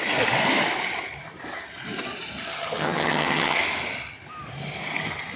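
Small waves washing up on the sandy shore of Lake Ontario: two surges of rushing water over sand, about three seconds apart, each swelling and then fading.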